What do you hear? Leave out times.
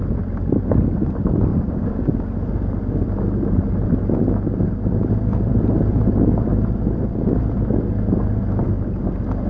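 Motorcycle engine running steadily while the bike is ridden along a rough dirt track, with wind on the microphone. Scattered knocks and rattles run throughout.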